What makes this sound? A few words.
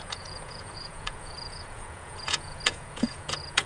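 bike rack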